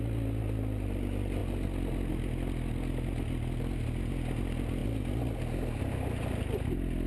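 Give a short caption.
Suzuki GSX-R1000 inline-four engine heard from a helmet camera as the bike rides a rough gravel track. Its note rises and falls gently with the throttle.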